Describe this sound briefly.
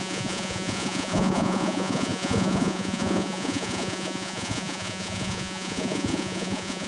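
Thunder rolling over a steady hiss of rain in a thunderstorm: several deep rumbles, the loudest from about a quarter of a minute in.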